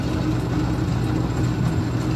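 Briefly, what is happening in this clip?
Small bench metal lathe running steadily with a low electric motor hum, its three-jaw chuck spinning.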